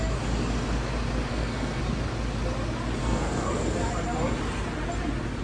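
Steady low rumble and hiss of background noise, with faint voices talking around the middle.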